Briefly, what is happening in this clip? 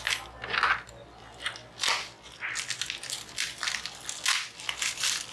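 Plastic bubble wrap crinkling and rustling in irregular bursts as it is handled and cut open by hand.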